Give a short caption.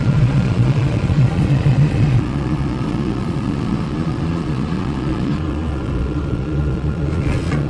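Steamer pot boiling hard under its glass lid.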